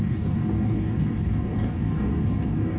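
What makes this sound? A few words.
jet engine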